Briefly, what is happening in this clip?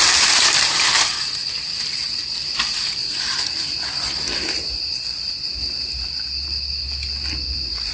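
Dry grass and leaf litter rustling and crackling as wild mushrooms are cut free with a knife.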